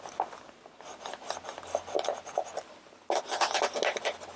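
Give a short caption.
Brown kraft paper mailer rustling as it is handled, and a soft graphite drawing pencil scribbling quick back-and-forth strokes on it. The strokes come in bursts.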